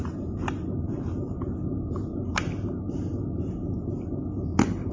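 A few light clicks and taps of a hard plastic desk-mounted wireless charger being handled and pressed into its hole in a wooden desk, over a steady room hiss and hum. The sharpest click comes about four and a half seconds in.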